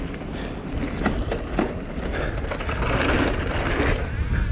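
Mountain bike descending a dirt jump trail at speed: a rumbling rush of wind and tyre noise that grows louder, with sharp clacks and rattles from the bike over bumps, two loud ones between one and two seconds in.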